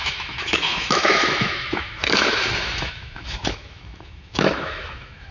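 Pickleball rally: paddles striking the hollow plastic ball, a sharp pop roughly every second, about eight in all, each echoing briefly in the large indoor hall.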